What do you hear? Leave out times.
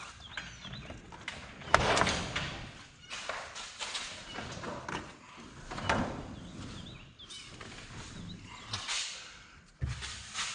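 Irregular thumps, knocks and scraping of a large metal freezer cabinet being shoved and rocked against a wooden door frame.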